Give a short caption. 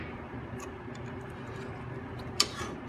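A handful of sharp metallic clinks from handling a metal tin of cutting fluid and a tap wrench on a drill-press vise.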